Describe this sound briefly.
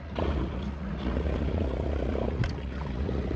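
A boat motor running steadily, with water noise over it.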